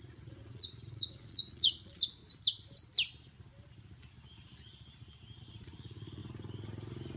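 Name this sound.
saffron finch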